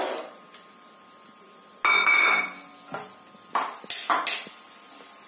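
Peanuts poured into hot oil in a wok, a brief rush of sizzling as they land. About two seconds later a wire-mesh strainer clanks with a ringing ping against the metal wok, followed by several lighter taps.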